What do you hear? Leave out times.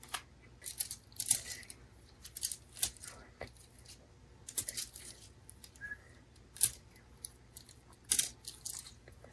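Pennies set one at a time into a floating tinfoil boat.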